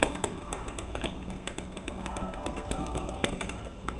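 Wire whisk clicking and scraping against a glass bowl while dry flour is stirred into cake batter. The rapid, irregular clicks thin out toward the end.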